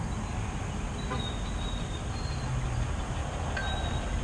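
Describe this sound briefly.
Steady outdoor background rumble.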